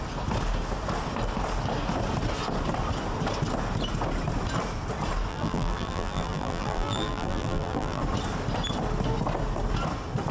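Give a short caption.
Circus train passenger cars rolling past close by, their steel wheels rumbling and clacking steadily over the rails.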